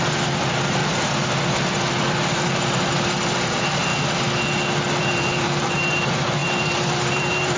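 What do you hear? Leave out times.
Claas Jaguar 970 self-propelled forage harvester with its MAN V8 engine running under load while chopping sorghum: a loud, steady heavy drone with a constant whine, joined by the engine of the tractor pulling the trailer alongside.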